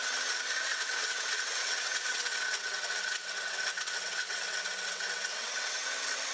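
Bar blender running at full speed, crushing ice with rum, grenadine and sweet and sour into a frozen daiquiri. The motor's pitch drops about two and a half seconds in and climbs back up about five and a half seconds in.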